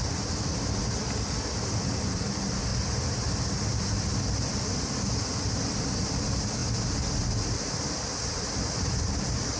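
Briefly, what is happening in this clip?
Outdoor ambience: wind buffeting the microphone with a fluttering low rumble, over a steady high-pitched hiss. The squatting cat makes no sound that can be picked out.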